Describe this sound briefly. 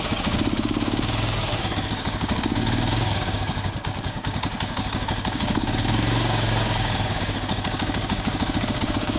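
Honda TMX 155's air-cooled single-cylinder four-stroke engine idling steadily.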